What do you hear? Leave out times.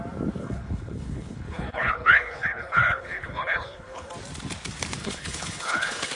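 Eventing horse galloping on a cross-country course, its hoofbeats thudding on the turf.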